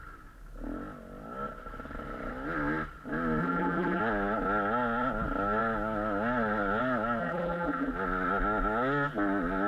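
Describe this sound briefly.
KTM 125 SX two-stroke single-cylinder motocross engine under riding.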